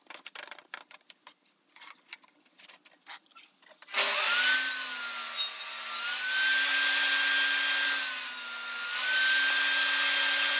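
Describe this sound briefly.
Scattered clicks and scratching as a board is marked out with a pencil and tape measure.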